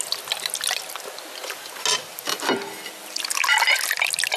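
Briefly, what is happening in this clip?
Chicken broth poured from an enamel pot into a ceramic serving bowl, splashing in two stretches. Between them come a few knocks and clinks as chicken pieces are served with a wooden spoon against the pot and bowls.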